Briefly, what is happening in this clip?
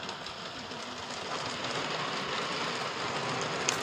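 Gauge 1 model train running along garden track: a steady rolling noise of wheels on rails, growing a little louder as it comes closer.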